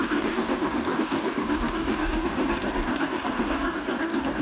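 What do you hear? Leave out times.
F-scale (1:20.3) model narrow-gauge steam locomotive and train running along garden track: a steady running noise with fast, fine clicking of wheels and drive over the rails.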